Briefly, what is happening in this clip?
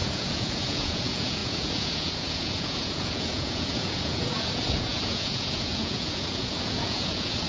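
Pressure-washer wand spraying water: a steady, even hiss that runs without a break.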